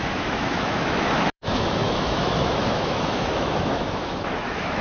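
Small surf waves washing up a fine-pebble and sand shore, with wind buffeting the microphone. The sound is a steady rush that cuts out for an instant about one and a half seconds in.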